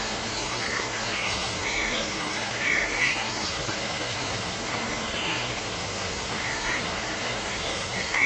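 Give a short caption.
Woodland birdsong: scattered short chirps and whistles over a steady hiss.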